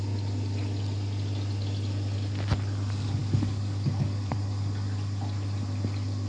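Beko WTK104121W front-loading washing machine turning its drum on the rinse, water sloshing and dripping with the laundry over a steady low motor hum, with a few faint clicks. The drum holds a high water level on a half load.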